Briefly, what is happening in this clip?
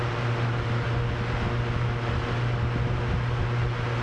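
Steady hum of drone propellers holding a constant pitch, over blowing wind that rises and falls in uneven gusts.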